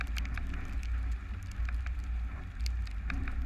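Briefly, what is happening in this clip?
Strong wind buffeting the camera microphone together with the rush and hiss of water past the hull of a 29er skiff sailing fast in heavy air.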